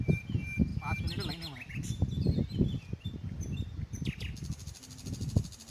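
Wild birds chirping and calling in short high whistles, over irregular low thumps and rumbling. A fast, even high-pitched buzz comes in near the end.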